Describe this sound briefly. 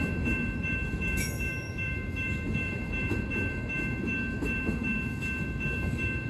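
Autorack cars of a long freight train rolling past close by: a steady, loud rumble of wheels on the rails, with a thin steady high tone sounding over it.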